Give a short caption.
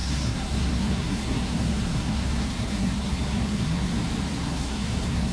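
Steady low background hum and hiss of room noise.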